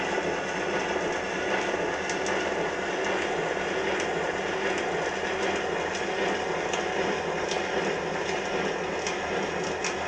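Edison Diamond Disc phonograph playing a record: a steady surface hiss with scattered crackles and clicks.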